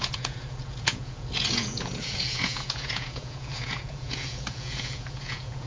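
Crunchy corn cheese curls being chewed close to the microphone: a run of crisp crunches, the sharpest about half a second in, thinning out later, over a steady low hum.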